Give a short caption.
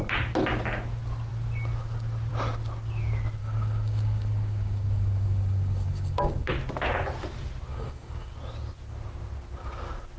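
Billiard shots.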